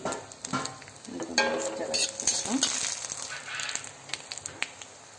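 Dried kanthari (bird's-eye) chillies and mustard seeds sizzling in hot oil, with a steady hiss and scattered sharp crackles: a tempering just after the mustard seeds have popped.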